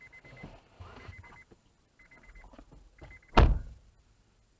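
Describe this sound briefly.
Irregular knocks and rattles inside a moving car's cabin as it drives over a cracked road.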